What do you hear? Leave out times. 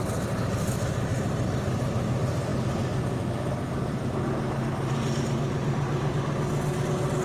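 Alsthom diesel-electric locomotive's engine running under load as it pulls a train out of the station: a steady low drone.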